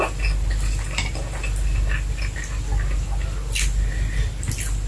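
Close-up chewing with small scattered mouth clicks and the light sounds of fingers picking at fried milkfish and rice on a plate. A sharper click comes about three and a half seconds in, over a steady low hum.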